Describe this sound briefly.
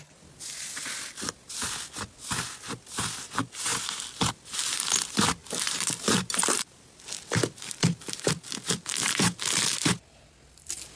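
Hands pulling, tearing and squeezing thick slime, with dense, irregular sticky crackling and popping clicks.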